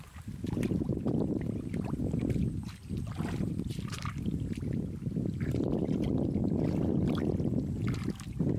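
Hands sloshing and groping in shallow muddy water, with short splashes, over wind rumbling on the microphone.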